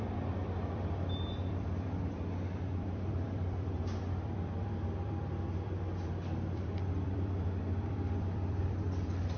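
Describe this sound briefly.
Hydraulic passenger elevator running, a steady low hum that holds unchanged throughout.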